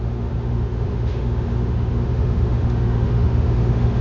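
Steady low hum of running machinery with a few faint steady tones above it, growing slowly a little louder.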